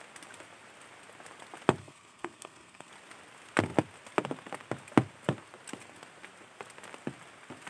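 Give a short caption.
Drops tapping on a surface at uneven intervals, sometimes two or three in quick succession, over a faint steady hiss.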